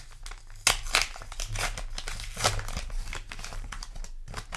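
Foil booster-pack wrapper of trading cards being torn open and crinkled: a dense run of sharp crackles, the loudest about a second in.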